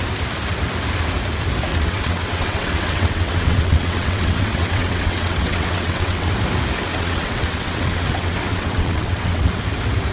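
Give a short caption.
Heavy thunderstorm rain falling steadily, with a constant low rumble underneath.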